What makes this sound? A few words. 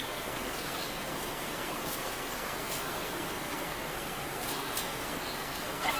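macaque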